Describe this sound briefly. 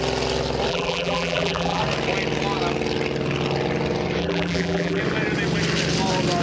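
Grumman F6F Hellcat's Pratt & Whitney R-2800 radial engine and propeller at full takeoff power, a steady loud drone as the fighter lifts off and climbs away.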